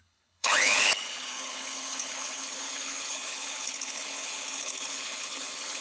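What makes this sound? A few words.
hand mixer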